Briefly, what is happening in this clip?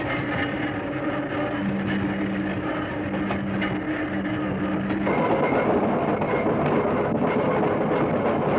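Pacific Electric Red Car, an electric interurban railcar, running along the rails.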